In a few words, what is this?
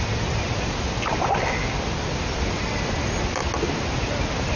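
fish splash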